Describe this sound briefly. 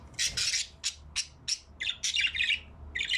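Budgerigars chattering.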